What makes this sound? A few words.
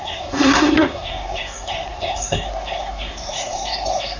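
coconut scraper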